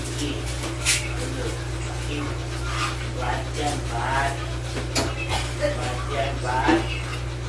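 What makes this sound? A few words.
voices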